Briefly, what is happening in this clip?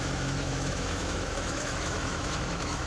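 Van engine running and tyre and road noise, heard from inside the cab while driving on a dirt road.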